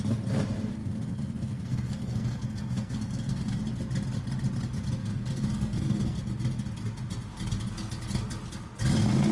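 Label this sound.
car engine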